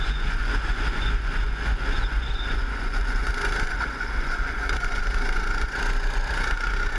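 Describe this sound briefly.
Go-kart engine running at speed on the circuit, its pitch drifting up and down with the throttle, under a constant rush of wind on the onboard microphone.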